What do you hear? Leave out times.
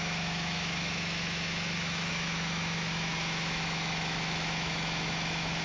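Lombardini LD 325 single-cylinder air-cooled diesel engine of a portable generator running steadily under load from a window air conditioner on high heat. It is pretty loud, with a strong steady low hum.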